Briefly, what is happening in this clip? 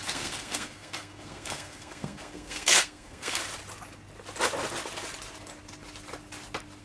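Plastic wrapping bag crinkling and rustling as it is pulled open by hand.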